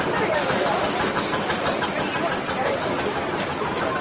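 Background murmur of voices from a crowd, with a motorcycle engine idling steadily among them.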